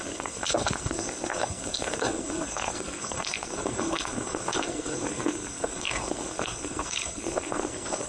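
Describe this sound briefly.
Close-miked chewing and mouth sounds of a person eating steamed chicken momos dipped in chutney.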